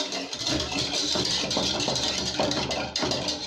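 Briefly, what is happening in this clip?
A metal whisk beating milk in an aluminium pot, scraping and clinking quickly against the sides and bottom.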